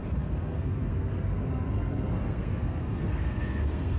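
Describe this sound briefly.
1993 Isuzu pickup's engine idling, a steady low rumble heard at the exhaust.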